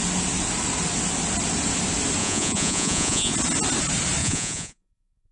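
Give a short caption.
Steady hiss of rain falling on a wet city road, mixed with passing motor traffic.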